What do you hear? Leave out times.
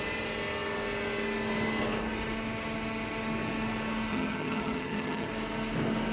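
Fully automatic hydraulic waste-paper baler running: a steady humming drone from its electric motor and hydraulic pump.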